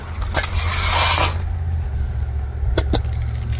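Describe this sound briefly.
Scattered rustling, clicks and clinks of gear being handled.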